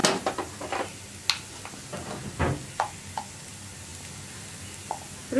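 Sliced onions, green chillies and curry leaves frying in oil in a non-stick pan: a steady low sizzle with scattered short, sharp clicks.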